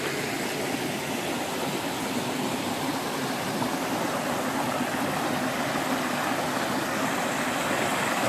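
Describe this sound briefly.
Mountain stream rushing and splashing over mossy boulders in small rapids. It is a steady rush of water that grows gradually louder.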